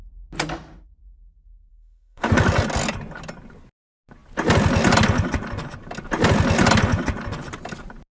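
Yamaha scooter's small single-cylinder engine being kick-started: a short click about half a second in, then three kicks, each turning the engine over in a rough, rapidly pulsing rush that stops without the engine catching — the scooter won't start.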